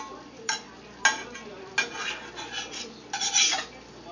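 Metal utensil scraping and clinking against a stainless steel frying pan as food is stirred: a series of sharp, uneven strokes, with one longer scrape about three and a half seconds in.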